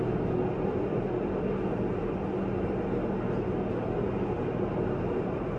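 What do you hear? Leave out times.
Steady running noise of the Pilatus Railway's electric cogwheel railcar climbing its rack track, heard from inside the car, with a faint steady hum under it.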